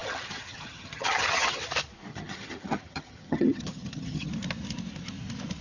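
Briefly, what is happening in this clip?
Water splashing and sloshing in a shallow pool, with sharp knocks and snaps of dry sticks being handled.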